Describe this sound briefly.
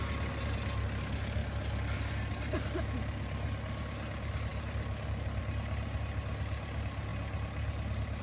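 Vintage Massey Ferguson tractor engine running steadily under load while pulling a plough.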